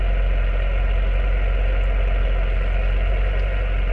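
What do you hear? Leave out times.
Vehicle engine idling steadily inside the cab, with an even hiss of static from an Alinco DX-70 ham radio receiving on the 10-metre band, where the distant station has faded into the noise.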